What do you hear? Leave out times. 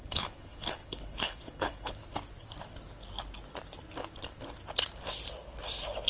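Close-miked crunching and chewing of fried wonton (pangsit goreng): many sharp, irregular crunches as the crisp skins are bitten and chewed.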